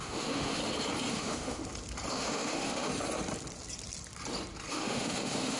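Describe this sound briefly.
Redcat Volcano EPX RC monster truck with a Hobbystar 3500KV brushless motor driving over loose dirt and gravel.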